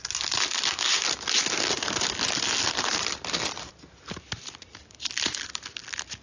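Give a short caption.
Clear plastic sleeves and packaging rustling and crinkling in bursts as hands handle sticker sheets and cards.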